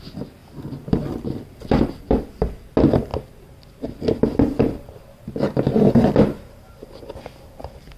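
Plastic Schleich horse figurines being moved by hand across a surface as if walking: a series of light, irregular taps and knocks of their hooves, with soft handling rustle in between.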